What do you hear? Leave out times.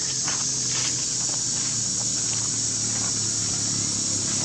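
Outdoor ambience: a steady high-pitched insect drone over a low, steady engine hum, with scattered light clicks and rustles of monkeys moving over dry leaves.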